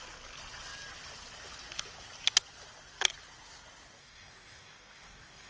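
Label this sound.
water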